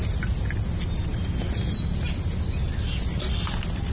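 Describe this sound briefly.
Crickets or other insects chirring in a steady, high-pitched drone, over a low rumble, with a few light clicks and taps scattered through.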